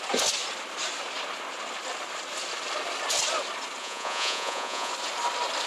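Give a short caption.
Concrete boom pumps and site machinery running during a concrete pour.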